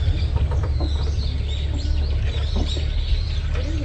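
Several small birds chirping and calling back and forth in quick, high notes, over a steady low rumble.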